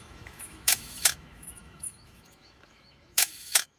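Camera shutter firing twice, each time as a quick double click, about two and a half seconds apart. Underneath is a faint outdoor background that fades away near the end.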